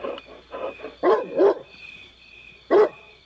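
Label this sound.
dog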